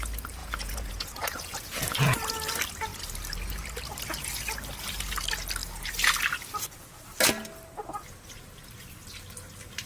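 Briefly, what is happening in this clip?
Water poured from a clay jug trickling and splashing over raw whole chickens in a metal basin as they are rubbed and washed by hand.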